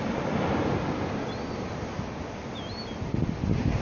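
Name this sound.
ocean waves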